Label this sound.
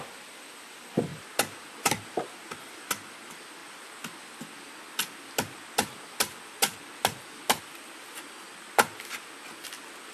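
chopping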